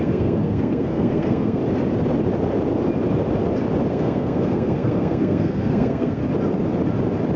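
Steady rumbling rush of moving water with wind buffeting the microphone, as from a small boat under way.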